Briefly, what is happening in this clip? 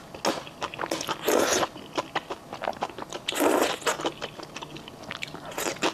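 Close-miked chewing and crunching of a mouthful of spicy stir-fried noodles with bean sprouts and green onion stalks, wet mouth clicks throughout and several louder crunchy bites.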